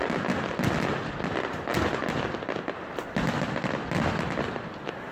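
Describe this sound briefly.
Professional fireworks display.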